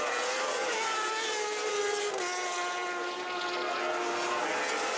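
Racing motorcycle engine running at high revs, its pitch falling in steps over the first few seconds, then rising again near the end.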